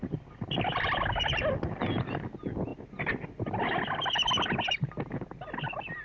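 Vultures calling as they feed at a carcass, in bursts loudest around one and four seconds in, with short knocks between.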